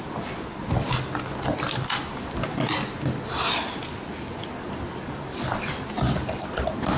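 Handling of a laptop at a desk: scattered light taps and clicks, then a quick run of louder key clicks on the laptop keyboard near the end.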